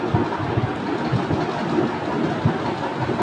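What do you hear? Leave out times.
Steady background hiss with faint, irregular soft taps of a stylus writing on a tablet screen.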